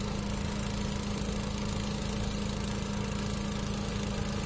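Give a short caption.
Rail-welding equipment running steadily: a constant low hum under a loud, even hiss.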